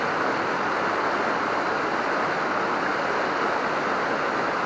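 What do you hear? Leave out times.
Shallow mountain river babbling steadily over rocks and riffles.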